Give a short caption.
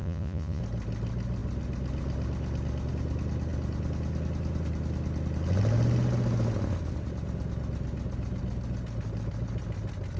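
A 1966 Plymouth Barracuda's 318 V8 with a two-barrel carburettor idling, heard from behind the car at the exhaust.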